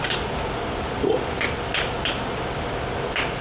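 Fists smacking into open palms while counting off rock paper scissors: about seven sharp slaps in quick groups of two, three and two.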